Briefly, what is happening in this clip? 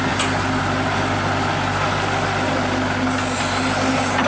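Bobcat S185 skid steer's diesel engine running steadily under throttle.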